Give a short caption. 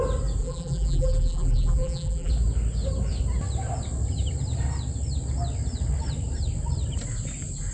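Steady high-pitched trilling of insects.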